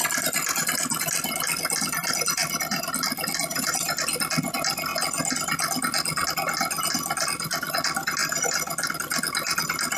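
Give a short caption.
Mamod and Wilesco live-steam toy engines running: a fast, even patter of exhaust beats over steady steam hiss and spitting water.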